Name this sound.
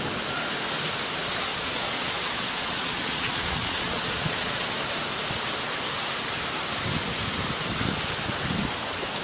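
rain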